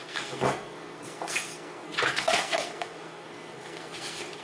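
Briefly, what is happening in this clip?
A rolled paper poster being slid out of a cardboard tube and unrolled: a handful of short paper rustles and scrapes.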